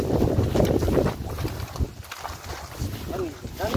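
Wind rushing over the microphone, loudest in the first second or so, over the movement of a water-buffalo cart loaded with paddy sheaves along a wet, muddy track. A few short gliding calls near the end.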